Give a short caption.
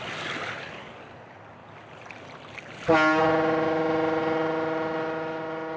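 Rushing wash of waves that swells and ebbs.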